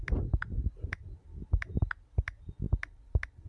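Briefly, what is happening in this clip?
Typing on a smartphone's touchscreen keyboard.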